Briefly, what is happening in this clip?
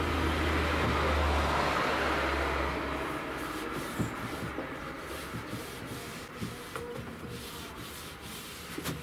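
A motor vehicle passing by.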